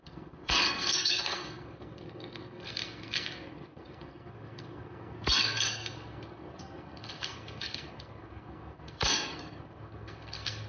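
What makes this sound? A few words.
toy gun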